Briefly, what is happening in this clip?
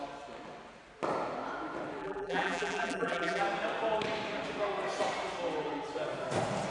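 Background chatter of children's voices in an indoor cricket hall, broken by about half a dozen sharp thuds of hard cricket balls striking.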